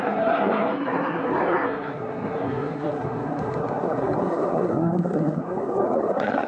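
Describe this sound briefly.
Military fighter jet flying past overhead, its engine noise a loud, steady roar with small swells.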